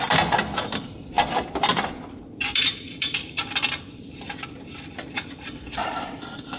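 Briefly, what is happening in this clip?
Polished metal turbo hot-side piping clinking and knocking as the bent pipe sections are handled and pushed together, in irregular sharp metallic clanks.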